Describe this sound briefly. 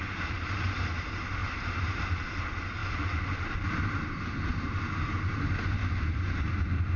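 Steady wind and road noise from riding along a gravel road: wind buffeting the microphone over a low rumble from the tyres on the dirt, swelling and easing slightly.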